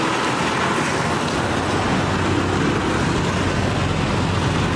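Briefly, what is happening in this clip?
Steady road traffic noise with vehicle engines running, a low engine hum coming and going.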